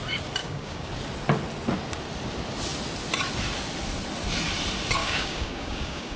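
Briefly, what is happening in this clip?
Curried lobster with diced tomato and sweet pepper sizzling in a wide metal pot while a spoon stirs and scrapes it, with a few sharp clicks of the spoon on the pot.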